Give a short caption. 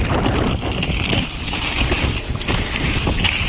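Wind buffeting the microphone as a mountain bike rolls fast down a dirt trail, with the tyres crunching over dirt and the bike rattling over bumps.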